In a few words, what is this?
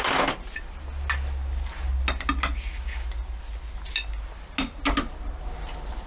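metal tools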